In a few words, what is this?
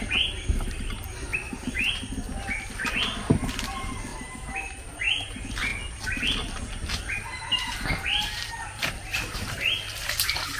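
water tap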